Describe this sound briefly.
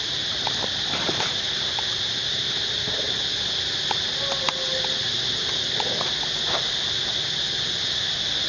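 Steady high-pitched drone of an insect chorus, with scattered crackles and rustles of dry leaf litter and a few short faint squeaks.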